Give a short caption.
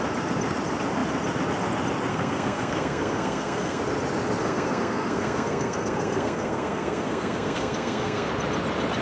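John Deere combine harvester cutting rice.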